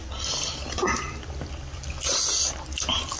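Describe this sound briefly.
Two people chewing and eating rice and curry with their hands, close to the microphone: many short irregular mouth clicks and smacks over a steady low hum.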